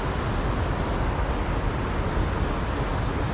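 Mountain stream rushing steadily over rocks and white-water rapids.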